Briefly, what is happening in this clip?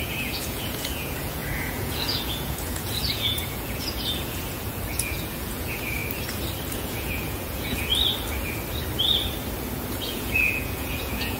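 Several songbirds singing in spring woodland.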